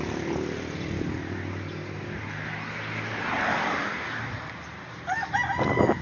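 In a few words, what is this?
vehicle engine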